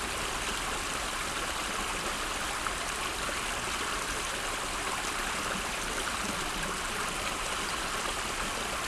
Ottignies-Louvain-la-Neuve, Belgique - Malaise river
The Malaise river, a small river in the woods.
Ottignies-Louvain-la-Neuve, Belgium, July 2016